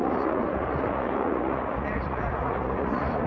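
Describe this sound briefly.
Jet noise from an F/A-18C Hornet's twin General Electric F404 afterburning turbofans as the fighter manoeuvres overhead.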